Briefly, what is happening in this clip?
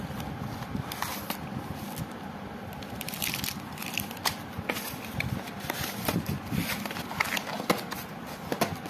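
A cardboard box of sparklers being handled and opened, its paper and plastic wrapping crinkling, with scattered scrapes and clicks.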